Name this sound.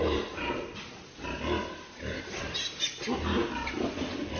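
pig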